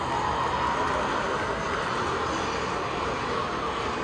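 Steady outdoor crowd din with a continuous mechanical roar beneath it, even in level throughout.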